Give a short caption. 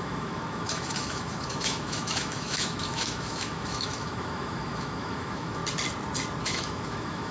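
Scattered light clicks and clinks of paper clips and the rustle of paper cutouts as a battery-powered nail electromagnet picks them up and drops them into a plastic basket, in irregular clusters over a steady hum.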